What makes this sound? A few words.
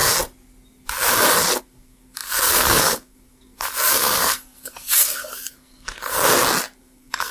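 book cover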